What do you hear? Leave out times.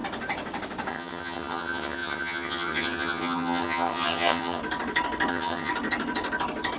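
Homemade single-row potato harvester running off a tractor's PTO: its roller chain drive, gearbox and welded steel-rod chain conveyor clattering in a fast, steady rattle, with the tractor engine running underneath.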